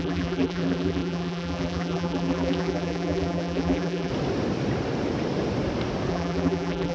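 Mountain stream water rushing steadily over rocks and shallow riffles close by, a constant even rush with no breaks.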